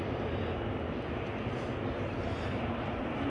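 Steady low background rumble of outdoor ambience, with no distinct events.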